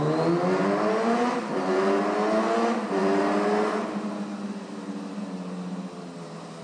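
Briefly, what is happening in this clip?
Kawasaki Z900RS inline-four running through an Akrapovic titanium slip-on with stainless-steel header, ridden hard.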